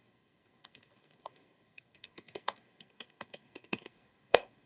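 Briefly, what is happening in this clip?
Typing on a computer keyboard: a few scattered keystrokes.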